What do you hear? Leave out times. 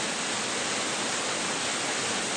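A steady rushing noise, an even hiss across all pitches with no distinct tones or clicks, slowly growing a little louder.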